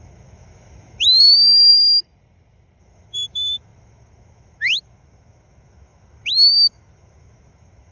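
Four high, clear whistles: a long one that rises and then holds steady, two short notes, a quick upward slide, and another one that rises and holds.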